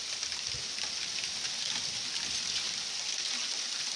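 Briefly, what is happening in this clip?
Steady rain falling on the ground and puddles.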